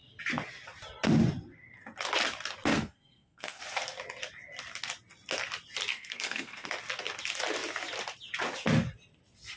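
Clear plastic suit packaging crinkling and rustling as it is handled and opened, with three sharp knocks or snaps, the loudest about one and a half seconds in.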